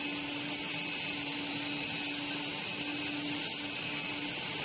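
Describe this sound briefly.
Four-screw cast stretch film extrusion line running: steady, unchanging machine noise with a held low hum.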